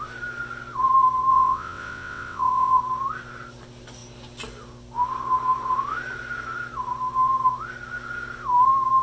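A man whistling, the note stepping back and forth between a low pitch and one a little higher about every three-quarters of a second, in two phrases with a short break between. Each step up is made by lifting the tongue.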